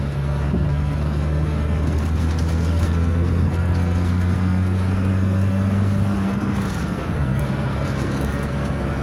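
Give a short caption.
A car's engine and road noise heard from inside the moving car.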